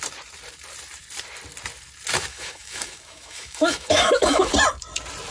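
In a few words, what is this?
cough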